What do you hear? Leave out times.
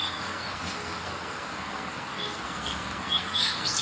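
Small birds chirping: quick series of short, high chirps that come in bursts and trail off, over a steady outdoor background hiss.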